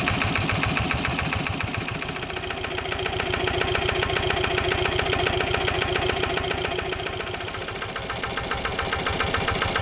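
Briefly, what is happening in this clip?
Vintage Lister single-cylinder air-cooled stationary diesel engines, a 1983 LT1 close up with a 1955 LD1 alongside, running steadily with a fast, even firing beat.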